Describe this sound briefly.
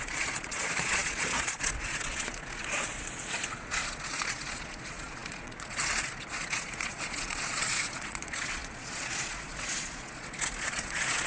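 Plastic wrapping and bubble wrap crinkling and rustling as packaged parts are handled and unwrapped.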